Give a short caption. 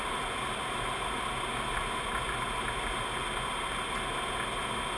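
Steady cockpit noise of a C-5 Galaxy in cruise flight: a constant mix of airflow and engine noise carrying a few steady high tones.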